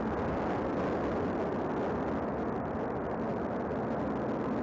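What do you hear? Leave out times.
Jet engines of a McDonnell Douglas MD-11 freighter running at high power as it rolls down the runway.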